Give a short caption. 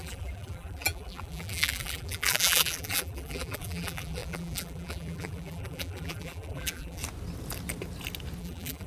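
Chewing and biting grilled sour sausage: wet mouth clicks and smacks.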